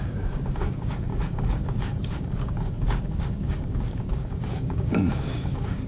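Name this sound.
paintbrush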